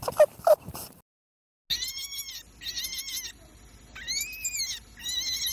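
Rabbit sounds: a quick run of short low-pitched squeaks, about six a second, that stops after about a second. After a short pause come a series of high-pitched squeals, each about half a second long, some rising and falling in pitch.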